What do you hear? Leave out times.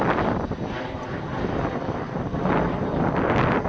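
A fixed-wing aircraft passing overhead, its engine noise swelling and fading with a thin whine that falls slowly in pitch. Wind buffets the microphone throughout, in irregular gusts.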